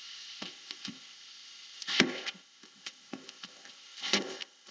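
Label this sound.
cordless driver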